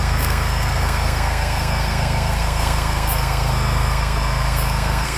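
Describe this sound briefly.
Steady drone of insects with a continuous low hum underneath.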